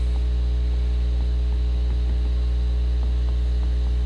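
Steady electrical mains hum in the recording, with faint light ticks of a stylus writing on a tablet screen.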